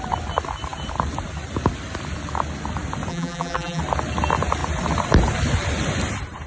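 Raindrops pattering as many small irregular ticks in heavy monsoon rain, with one sharper, louder tap about five seconds in.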